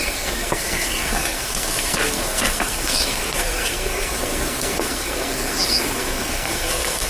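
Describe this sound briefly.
A cat wrestling a plush toy on a bedspread: faint rustling of fur and fabric, with a few scattered soft clicks and taps.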